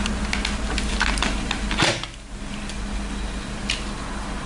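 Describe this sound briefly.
Plastic packaging being handled and pulled apart while a mini RC car is unboxed from its drink-can-shaped case: crinkling and tearing of plastic, with scattered sharp clicks and knocks of the case parts.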